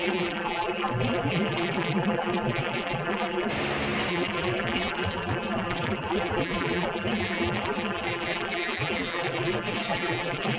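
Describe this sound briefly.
A censer (thurible) being swung.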